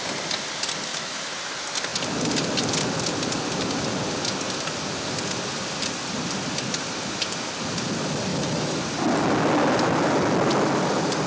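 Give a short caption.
Heavy rain pouring steadily, swelling in three louder low rushes.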